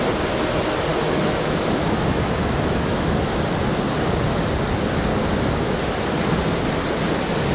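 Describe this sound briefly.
High Falls, a large waterfall, rushing down a broad rock slope into rapids below: a loud, steady roar of falling water.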